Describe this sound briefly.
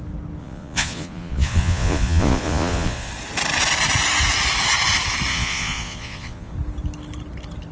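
A refilled stored-pressure fire extinguisher, charged with water and air to about 72 PSI, discharging.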